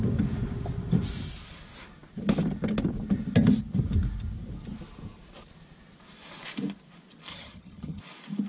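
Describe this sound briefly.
Hand tools on the truck's front suspension: a wrench clinking and scraping against rusty metal as a link bolt is worked.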